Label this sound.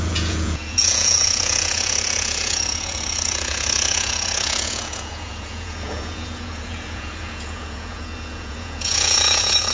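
demolition breaker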